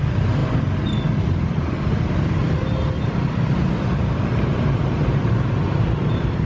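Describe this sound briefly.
Steady running noise of a Yamaha NMAX scooter being ridden in dense traffic, its engine mixed with road noise and the engines of other scooters close around.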